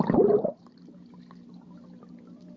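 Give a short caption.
A dog paddling past an underwater camera in a swimming pool, heard from below the surface.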